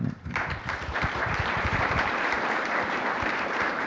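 Audience applauding at the close of a talk: many hands clapping together, starting about half a second in and holding steady.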